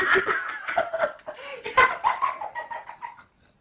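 People laughing loudly in bursts, dying away shortly before the end.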